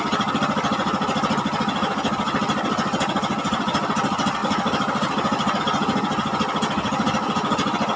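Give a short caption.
An engine running steadily, an even drone that holds the same pitch and level.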